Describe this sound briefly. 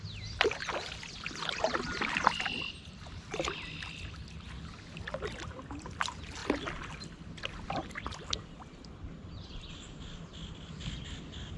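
Kayak paddle dipping and splashing in lake water, with irregular drips and trickles between strokes.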